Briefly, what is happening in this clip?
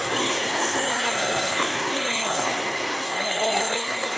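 Kinki Sharyo light rail car rolling into an underground station and slowing, a steady rumble with high-pitched squeals coming and going as it brakes.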